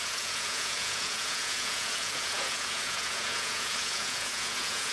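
Sauce, broccoli and onion sizzling steadily in a wok over high heat, around pieces of battered fried fish just dropped in.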